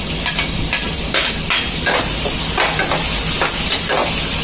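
Chopped onion and capsicum sizzling in a steel kadhai while a perforated steel ladle stirs them, with repeated irregular scrapes and clinks of metal on metal.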